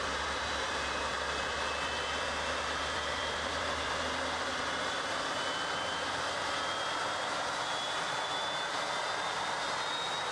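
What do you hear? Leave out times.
Airliner's turbofan jet engine spooling up during start: a steady, loud rush of air overlaid by several whining tones that rise slowly in pitch.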